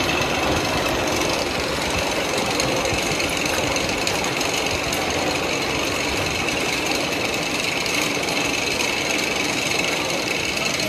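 Roller-coaster station machinery running with a steady, rapid mechanical rattle and a high steady whine.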